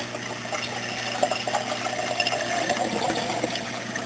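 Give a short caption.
Water draining through an aquarium overflow box into a Durso standpipe.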